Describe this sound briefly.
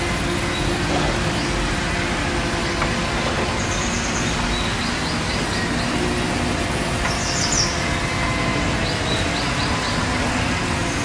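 Large vertical band sawmill running steadily as a timber slab is fed along its table past the blade, with a few sharp knocks of wood being handled.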